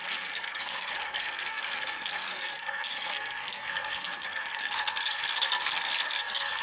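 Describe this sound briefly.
Plastic marbles rolling and clattering through a plastic marble-run course, a continuous rattle with a steady rolling hum.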